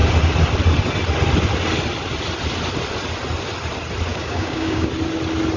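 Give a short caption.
Floodwater rushing across a road in a steady wash.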